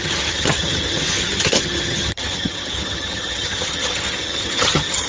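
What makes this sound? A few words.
digging stick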